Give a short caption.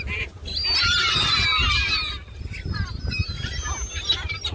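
A flock of herring gulls calling over one another, many wavering high calls overlapping in waves that swell and ease, with wind rumbling on the microphone.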